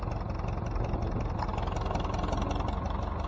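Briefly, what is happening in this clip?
Ursus C330M tractor's two-cylinder diesel engine running steadily at low revs.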